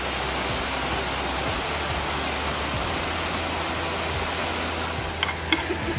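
Steady rushing and splashing of water from a small cascading waterfall spilling over rock ledges. A couple of short knocks come near the end.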